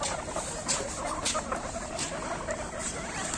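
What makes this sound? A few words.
guinea pig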